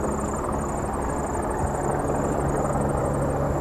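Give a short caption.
Helicopter flying low, a steady drone of engine and rotor with a faint high whine.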